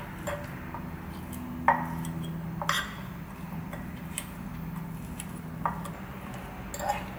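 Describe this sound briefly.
Metal fork clinking and scraping against a ceramic bowl while mashing boiled potatoes, in scattered sharp clinks, with a low steady hum underneath.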